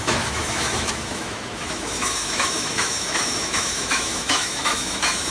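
Wire mesh welding machine running: a steady mechanical clatter and hiss. From about halfway through, sharp knocks come about three times a second.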